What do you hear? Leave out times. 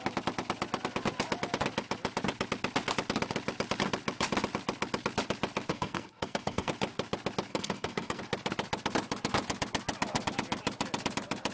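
Hand-cranked Civil War–era Gatling gun firing a long, continuous burst.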